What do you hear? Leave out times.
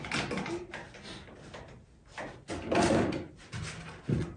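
Irregular knocks, clunks and clatter of timbers, bar clamps and hand tools being handled while a wooden sawbuck frame is assembled, with a few louder thumps.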